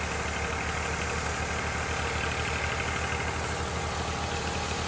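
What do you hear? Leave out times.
Tractor diesel engine running steadily at constant speed while driving a crop thresher as straw is fed in, the engine's fast even pulsing and the thresher's steady hum blended together.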